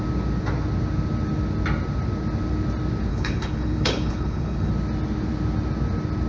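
Light metal clicks and knocks from a 2014 Toyota Corolla's hood prop rod being unhooked and snapped into its clip, the sharpest about three and a half seconds in, as the hood is lowered. A steady hum runs underneath.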